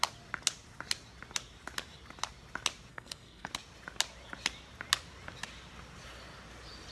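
Sneakers slapping on paving stones as a person jogs in place with high knees, about three sharp taps a second. The steps stop a little over five seconds in, leaving only a steady low background noise.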